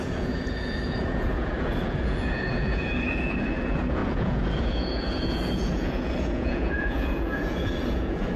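Wheels of a departing SBB passenger train squealing as it runs out over curving track and points. Short high squeals come and go over a steady low rumble.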